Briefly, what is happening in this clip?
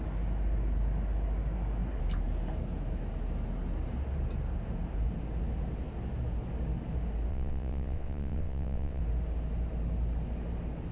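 Cab-interior drive noise from a Scania P280 truck running on biogas: a steady low engine and road rumble.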